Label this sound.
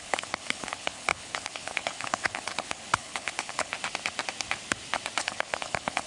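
dance shoes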